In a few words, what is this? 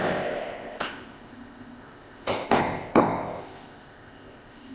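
hammer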